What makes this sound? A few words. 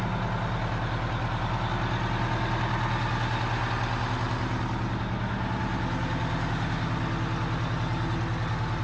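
diesel truck engine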